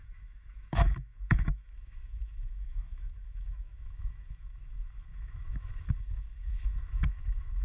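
Toboggan sliding fast down a packed-snow run: a steady low rumble and scrape of the sled on the snow, with wind buffeting the microphone. Two sharp knocks about a second and a second in as the sled jolts over bumps, and a few lighter knocks later.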